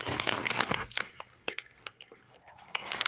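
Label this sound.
chip bag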